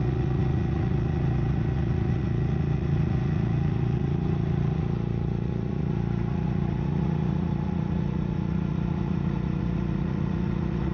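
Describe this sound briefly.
Triumph Bonneville Bobber Black's 1200 cc parallel-twin engine pulling steadily at cruising speed.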